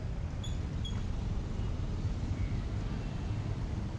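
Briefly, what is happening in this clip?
Steady traffic and vehicle noise heard from a bike moving slowly through wet city streets: a continuous low rumble.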